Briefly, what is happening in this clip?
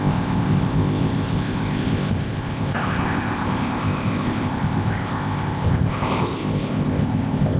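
Diesel engine of a Hitachi amphibious excavator running steadily as the machine moves on its pontoon tracks through water.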